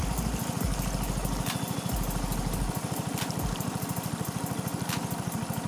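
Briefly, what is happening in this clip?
Small boat engine running steadily, pushing a wooden boat along the river, with a fast, even pulse.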